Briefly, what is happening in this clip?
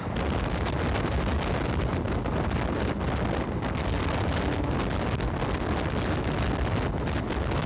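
Loud, steady rush of wind buffeting the microphone over the rumble of a passenger train's wheels running fast on the rails, heard from the open doorway of the coach.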